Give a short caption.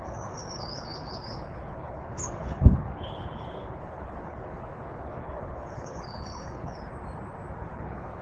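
Small songbirds chirping and tweeting in scattered short calls over a steady rushing background.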